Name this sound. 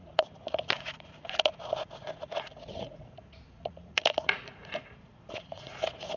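earbud speaker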